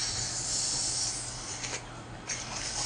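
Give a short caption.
Surgical suction aspirator hissing through a straight suction tip in the nose, clearing blood and mucus after sinus balloon dilation. The hiss rises and falls and cuts out briefly a couple of times as the tip moves.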